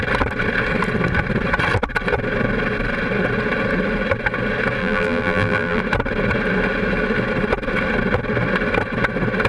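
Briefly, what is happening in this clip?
Can-Am Spyder roadster's engine running steadily while riding, with wind and road noise on the low front-mounted camera.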